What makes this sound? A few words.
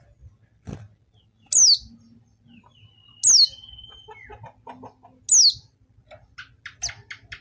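white-eye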